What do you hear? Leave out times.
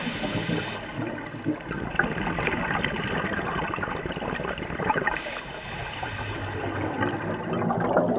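Scuba divers' exhaled bubbles gurgling and regulator breathing, heard through an underwater camera housing.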